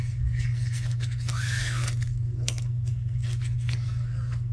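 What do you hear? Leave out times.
Needle and thread pulled through layered ribbon while hand-stitching the centre of a hair bow: a few soft swishes as the thread draws through, with small rustles and clicks of the ribbon being handled, over a steady low hum.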